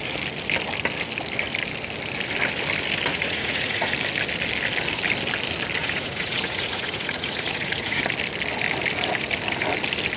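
Whole pearl spot fish (karimeen) deep-frying in coconut oil: a steady sizzle with scattered crackles and pops.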